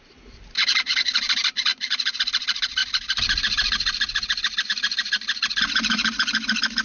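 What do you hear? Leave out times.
Hand frame saw cutting through a wooden board with brisk, steady back-and-forth strokes of rasping teeth.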